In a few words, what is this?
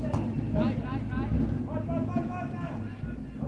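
voices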